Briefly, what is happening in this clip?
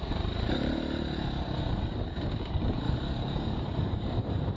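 KTM 350 XC-F dirt bike's single-cylinder four-stroke engine running under riding load, its pitch rising and falling again and again with throttle and gear changes.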